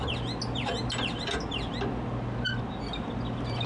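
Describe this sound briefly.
Ratchet wrench clicking in irregular runs as it turns the screw of a large threaded clamp, tightening it to press a bent chrome car bumper straight. Birds chirp in the background.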